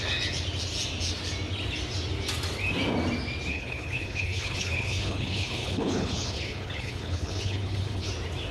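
Caged budgerigars chirping and chattering, many short calls overlapping, with one longer held whistle near the middle, over a steady low hum.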